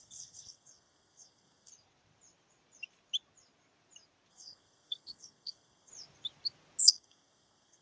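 A young chick, sick with coccidiosis, peeping: short, high, falling peeps every half second or so, mostly faint, with a louder one about three seconds in and the loudest about six and a half seconds in.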